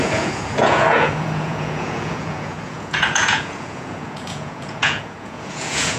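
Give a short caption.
Rebuilt Triumph Daytona 955i front fork leg being stroked by hand, its damper oil squelching through the valving in a series of short noisy strokes of uneven length.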